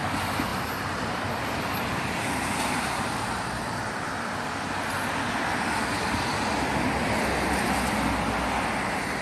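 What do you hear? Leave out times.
Road traffic passing on a city street: cars and tyre noise swelling and fading one after another.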